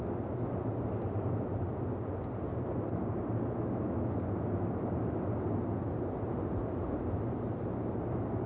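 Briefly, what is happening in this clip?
Steady roar of tornado-force wind buffeting the camcorder microphone, with no separate impacts standing out.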